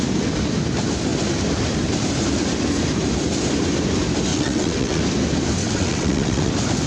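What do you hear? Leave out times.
Freight cars of a mixed freight train rolling past at about 30 mph: a steady noise of steel wheels on the rails.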